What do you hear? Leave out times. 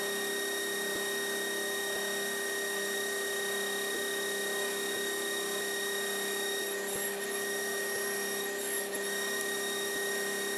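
Table saw running steadily at full speed, with a few short knocks as the wood and sled are handled between cuts for the axle slots.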